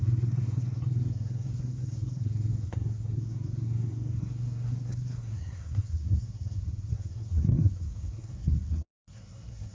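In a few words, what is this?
insects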